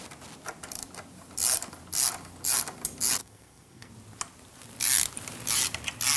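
Hand ratchet with a Torx bit clicking in short back-and-forth strokes as the lower crash bar bolts are run down. The strokes come in two groups with a short pause between them.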